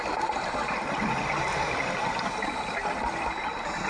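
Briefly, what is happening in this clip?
Underwater ambience through a dive camera's housing: a steady hiss and crackle of rising scuba exhaust bubbles, with a few brief clicks.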